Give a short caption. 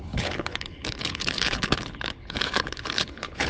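Plastic soft-bait bag crinkling and crackling as it is handled and opened in both hands.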